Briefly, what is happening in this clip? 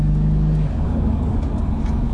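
Nissan Skyline GT-R R32's RB26 twin-turbo straight-six, heard from inside the cabin, accelerating hard through several gears: the revs climb again and again, with a quick drop at each upshift.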